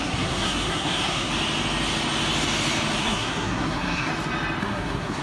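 Plastic pellet packing machine running: a steady mechanical hum under a hiss that fades away over the first three or four seconds.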